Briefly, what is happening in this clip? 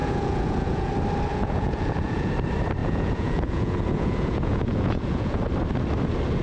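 Rental go-kart engine running hard at racing pace, its pitch rising and falling repeatedly as the kart accelerates and slows, over a constant rush of noise.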